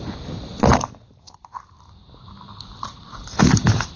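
A wrapped surprise egg smacked down on the floor to crack it open: one sharp crack a little under a second in, then a quick run of crunching cracks near the end as it breaks apart.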